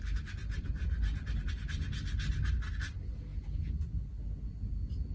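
Watercolour paintbrush scrubbed rapidly back and forth on watercolour paper, blending wet paint, about eight strokes a second; the brushing stops about halfway through.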